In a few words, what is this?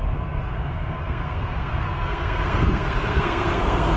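jet engine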